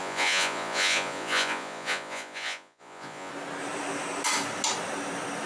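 A spoon stirring liquid in a small metal bowl, scraping against the bowl about twice a second. After a short break, two sharp metal clicks from handling the aluminium mess tin on a small grill stove.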